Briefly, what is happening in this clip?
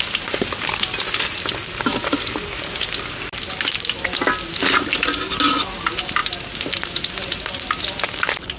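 Pieces of fish deep-frying in hot oil in a wok, crackling and spitting, while a spatula stirs them in the pan.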